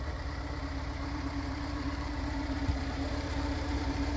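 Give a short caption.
Volkswagen Bus's air-cooled flat-four engine idling steadily.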